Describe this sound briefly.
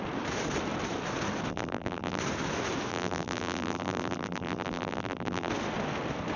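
Steady wind noise on the microphone: a dense, even rushing with no breaks.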